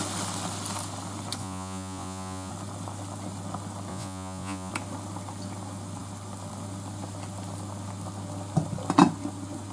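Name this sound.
saucepan lid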